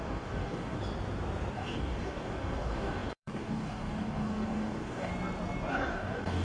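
Outdoor ambience with distant voices and steady road-traffic noise; from about two-thirds of the way in a low, steady engine hum rises above it. The sound drops out for an instant twice.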